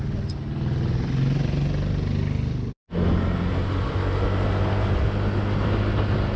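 A small motorcycle engine running. After a cut about two and a half seconds in, a Honda scooter's engine runs steadily as it is ridden along.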